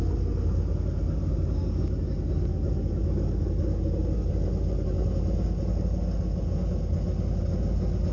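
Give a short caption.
Dirt late model's V8 engine idling with the car standing still, a steady low rumble heard from inside the cockpit.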